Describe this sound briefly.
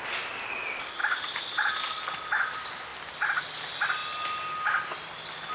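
Tropical forest ambience from a trail camera: insects droning and trilling steadily at a high pitch, with repeated chirps and scattered bird calls.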